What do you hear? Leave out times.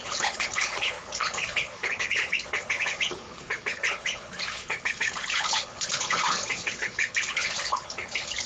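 Young domestic ducks splashing and dabbling their bills in bathtub water: a steady patter of quick splashes and pecks, with occasional duck calls.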